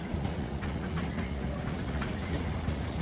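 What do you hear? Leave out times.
Passenger train coaches rolling past on electrified track, wheels clicking over the rail joints.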